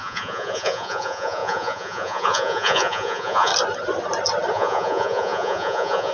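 Clicks and scraping of a quarter-inch jack plug being handled and pushed into the output socket of a Roland SPD-30 drum pad, the sharpest click about two and a half seconds in, over a steady hum that grows a little louder about one and a half seconds in.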